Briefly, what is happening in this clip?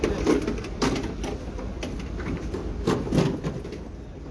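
Market hall background.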